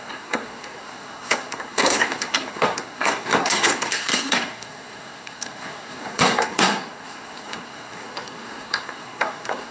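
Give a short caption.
Ratchet wrench clicking in short irregular runs as the bolts holding the air filter assembly on a Tecumseh lawn mower engine are loosened.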